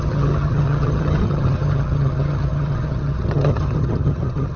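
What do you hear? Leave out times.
Small step-through motorcycle riding along a street, its engine running steadily under wind and road noise.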